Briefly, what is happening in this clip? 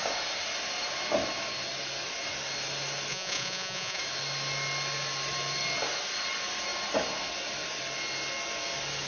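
YOKEKON cordless stick vacuum running steadily with a high motor whine while its mop head is pushed back and forth over tile floor. A low hum comes and goes in stretches, and there are a few faint knocks.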